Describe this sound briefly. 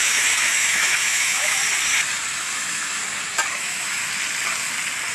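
Squid pieces sizzling in hot oil and garlic in a wok.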